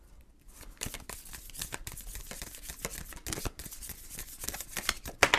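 A deck of round tarot cards being shuffled by hand: rapid, dense snapping and clicking of card stock, with a louder snap near the end.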